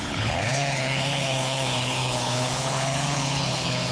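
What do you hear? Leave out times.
Small two-stroke engine of a hand-held forestry cutting tool running at high revs. Its pitch dips and climbs as the throttle is eased and opened again.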